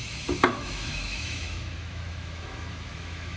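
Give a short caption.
Vacuum blood collection tube assembly machine running.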